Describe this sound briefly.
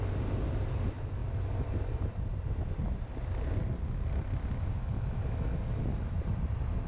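Motorcycle engine running under way, heavily buffeted by wind noise on the camera microphone.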